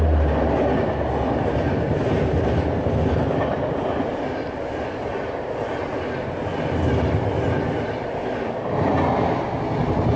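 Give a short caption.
A passenger train hauled by an electric locomotive passes at speed on the next track, its wheels clattering over the rail joints.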